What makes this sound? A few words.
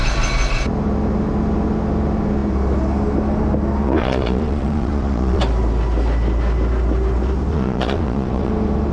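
bulldozer engine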